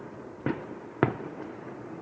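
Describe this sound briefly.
Aerial firework shells bursting one after another.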